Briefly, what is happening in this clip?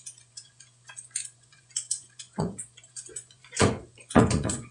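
Kitchen utensils clattering.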